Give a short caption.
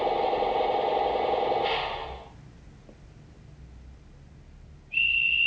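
Model-locomotive sound decoder playing a guard's whistle.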